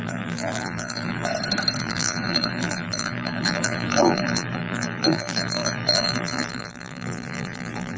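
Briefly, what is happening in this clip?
Electric hand mixer running steadily, its beaters clinking against the glass bowl as they beat powdered sugar into a cream cheese and egg filling.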